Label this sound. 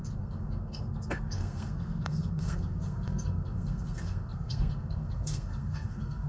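quail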